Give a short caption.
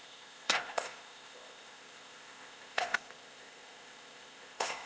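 Kitchenware being handled at a sink: a handful of separate sharp knocks and clinks at irregular moments, over a faint steady high whine.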